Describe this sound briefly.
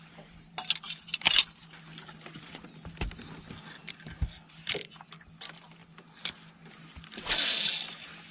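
Fishing reel being cranked and tackle handled: scattered light clicks and knocks over a steady low hum.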